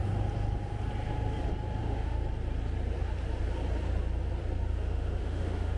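Motorbike riding slowly along a street: a steady low rumble of engine and wind.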